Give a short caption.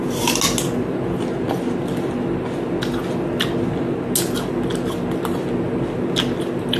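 Crisp crunches and mouth sounds of a person biting and chewing raw green apple slices, at irregular intervals.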